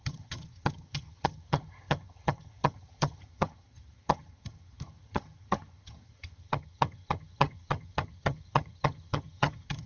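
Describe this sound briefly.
Large kitchen knife chopping raw meat on a thick wooden cutting board, mincing it by hand.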